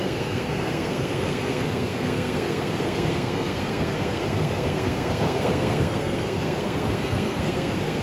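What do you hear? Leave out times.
R142 subway car running out of a station, heard from inside the car: a steady rumble of wheels and running gear on the track.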